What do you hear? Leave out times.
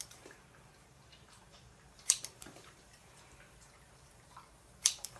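Scissors snipping.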